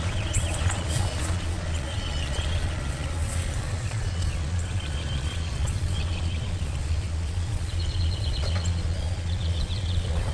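Small birds chirping and twittering in short, quick calls over a steady low rumble of outdoor background noise.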